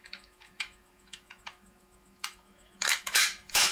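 M945 airsoft BB pistol being handled with its slide fitted and worked, freshly oiled: light clicks, then a quick run of sharp snaps near the end, the last two the loudest.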